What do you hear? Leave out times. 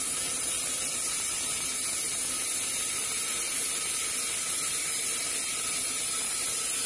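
Diamond-blade rock saw cutting through a round agatized coral geode, a steady high hiss that holds even throughout.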